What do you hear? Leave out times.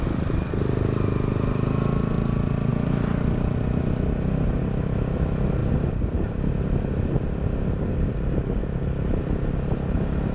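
Yamaha XSR 155's single-cylinder engine running at a steady cruise, its pitch drifting gently up and down with the throttle. Steady wind rush on the microphone runs under it.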